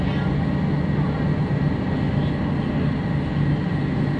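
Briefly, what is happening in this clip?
Boat's engine running with a steady low rumble.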